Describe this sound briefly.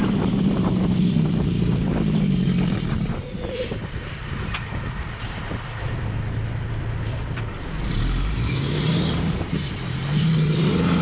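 Peterbilt tractor's diesel engine pulling a loaded lowboy trailer.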